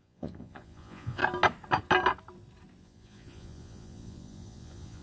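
A quick cluster of sharp metallic clinks and knocks about a second in, from engine parts or tools being handled on a bare aluminium engine block. Faint steady background noise follows.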